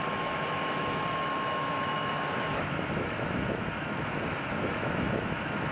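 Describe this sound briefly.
Steady, loud mechanical running noise of a military air-defence vehicle's engine and power unit, with a high steady whine.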